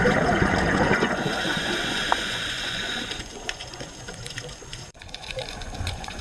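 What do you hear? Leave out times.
Scuba regulator breathing heard underwater.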